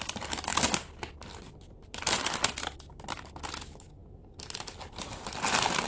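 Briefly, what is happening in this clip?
Plastic milk-powder packets crinkling in irregular bursts as they are handled and set down.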